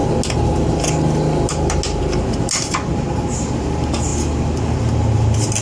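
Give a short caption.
Small irregular plastic clicks and snaps as a push-pin grille clip on a FAW V2 is pried up and worked loose by hand, over a steady low hum.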